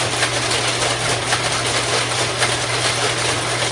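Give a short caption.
A bank of carousel slide projectors with their cooling fans running, a steady hum with an even whirring hiss and no slide-change clicks.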